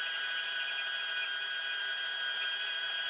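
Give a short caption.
Makita cordless portable bandsaw, fitted with a standard 18-teeth-per-inch blade, cutting through 40 x 40 x 2.5 mm steel box section. It makes a steady high whine over a rasping cut.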